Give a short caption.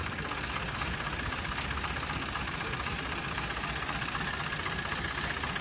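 Long-tail boat's inline automotive-type engine idling steadily, with a fast even pulse.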